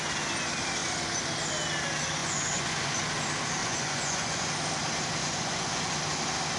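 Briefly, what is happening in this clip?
Idling diesel engines of fire trucks, a steady hum mixed with road traffic noise.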